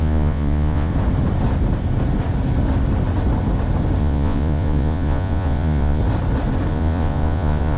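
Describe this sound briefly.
Motorcycle cruising at a steady speed: the engine runs evenly under a continuous rush of wind and road noise.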